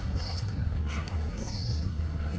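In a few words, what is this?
bird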